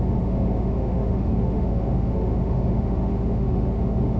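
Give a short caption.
Crane engine heard from inside the cab.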